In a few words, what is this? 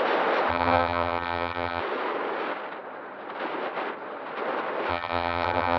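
RC glider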